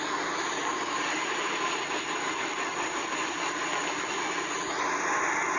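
Steady roar aboard a fishing boat running through rough seas: engine noise mixed with the rush of its wake and wind, growing a little louder about five seconds in.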